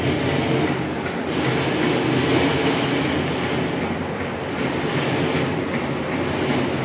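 Steady rumbling noise with a faint low hum, even in level and with no distinct strokes.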